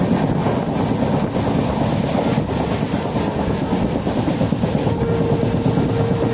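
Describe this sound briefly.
Passenger train running steadily on the track, heard from inside a carriage at an open barred window: a continuous loud rumble of wheels on rail.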